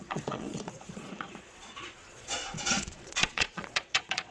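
Small toys being handled on a tabletop: a series of light clicks and taps, busiest in the second half, with a short stretch of rustling about halfway through.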